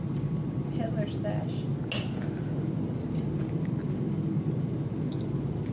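A single sharp click or clink about two seconds in, over a steady low background hum.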